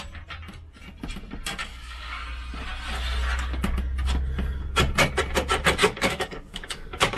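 Cover panel of a Tevo Nereus 3D printer's base sliding along its frame with a scraping rub for a few seconds, then a quick run of clicks and taps, twice, as it is pushed home.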